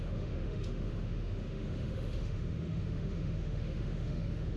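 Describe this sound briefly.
Heavy goods lorry's diesel engine running steadily.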